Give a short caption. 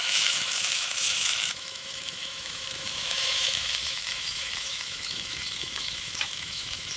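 Small knife clicking and tapping on a wooden chopping board while shallots are peeled and halved.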